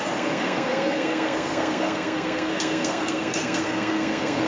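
Airbus A319 Corporate Jet taxiing on its twin turbofan engines at idle thrust: a steady rushing engine noise with a low steady hum, and a few short faint ticks about three seconds in.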